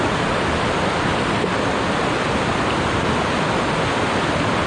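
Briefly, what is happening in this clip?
Fast white-water mountain stream rushing over rocks, a steady roar of water.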